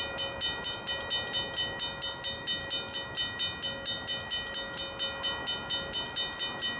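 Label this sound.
crossing bell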